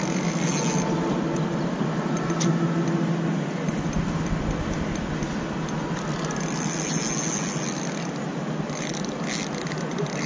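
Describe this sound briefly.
Spinning fishing reel being cranked in three spells, a mechanical whirr over steady wind and water noise.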